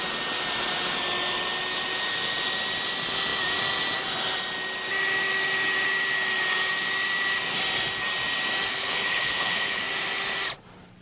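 Cordless drill with a quarter-inch bit running at steady high speed, boring a pilot hole into a fence post: one long, even whine that cuts off suddenly about ten and a half seconds in.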